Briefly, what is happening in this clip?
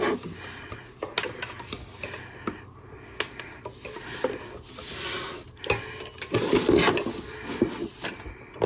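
Cotton pad rubbing and wiping along a rotary phone's cord and handset, with scattered light clicks and knocks as the phone's parts are handled.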